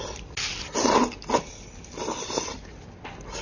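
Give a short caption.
A person eating noodles in spicy broth with chopsticks: irregular loud slurps as mouthfuls of noodles are sucked in, with quieter chewing between them.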